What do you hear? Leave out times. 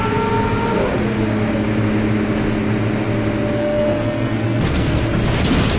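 Karosa B931 city bus's diesel engine running under way, heard from inside the bus.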